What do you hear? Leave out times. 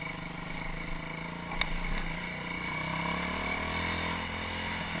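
BM Motard 200's single-cylinder four-stroke engine heard on the move, its revs rising and falling as the bike accelerates and slows, with two sharp knocks.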